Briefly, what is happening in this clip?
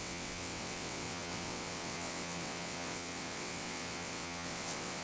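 Steady electromagnetic static hiss picked up by an induction-coil EM field microphone (Lom Priezor), with a few sharp crackling clicks.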